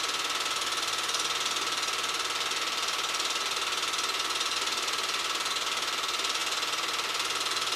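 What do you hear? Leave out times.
8mm film projector running: a steady, fast mechanical clatter from the film-advance mechanism, with a thin steady whine over it.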